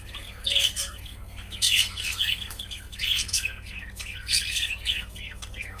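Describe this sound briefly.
Caged budgerigars chirping and chattering in quick runs of short, high chirps, over a steady low hum.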